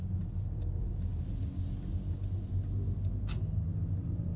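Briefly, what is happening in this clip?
Low, steady engine and road rumble inside a car driving slowly.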